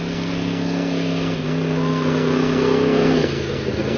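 Trophy Truck race truck accelerating past on dirt, its engine climbing steadily in pitch and loudness. About three and a half seconds in the engine note drops sharply, then climbs again.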